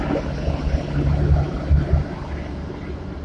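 Low, steady hum of a coach's Thermo King air-conditioning unit running in the cabin, with a few soft low thumps.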